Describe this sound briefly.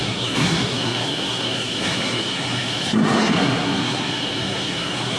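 Hand pallet jack moving a heavily loaded pallet across a concrete warehouse floor: metal clanks and knocks.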